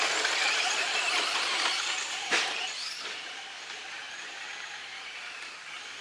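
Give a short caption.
Traxxas Slash RC short-course truck running on a dirt track.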